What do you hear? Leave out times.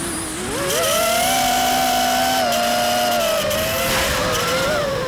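Walkera Furious 215 racing quadcopter's four 2500KV brushless motors spinning 5-inch three-blade props: a buzzing whine of several close pitches that rises and falls with throttle.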